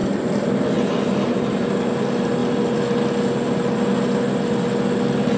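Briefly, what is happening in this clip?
Woodmaster thickness planer with a helical cutterhead running steadily with its dust collector, a steady machine hum with a high whine on top.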